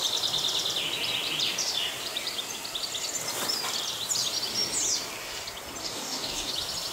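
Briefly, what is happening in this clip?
Wild songbirds singing and chirping, with quick trills and short rising and falling notes, heard over a faint steady outdoor background.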